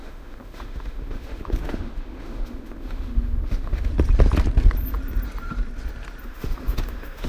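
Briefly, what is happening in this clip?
A mountain bike rolling fast down a dry dirt singletrack. The tyres crunch over dirt and fallen leaves, and the bike rattles and knocks over bumps.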